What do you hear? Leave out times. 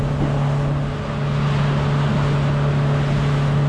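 Sailboat's outboard motor running at a steady cruising speed, with a constant low drone and the rush of water from the wake.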